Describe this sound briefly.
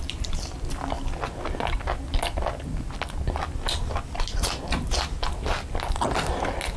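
Close-miked eating: biting and chewing curried chicken and mutton leg meat with rice, with many small irregular clicks and smacks throughout.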